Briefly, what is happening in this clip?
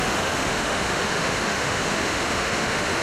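Mountain stream rushing over boulders and small cascades.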